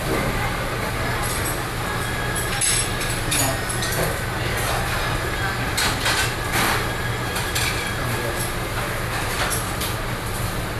Beitou, Taipei - In the restaurant
In the restaurant, Sony PCM D50 + Soundman OKM II